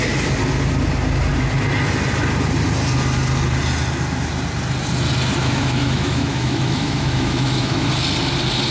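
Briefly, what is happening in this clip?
Train with diesel locomotives passing by.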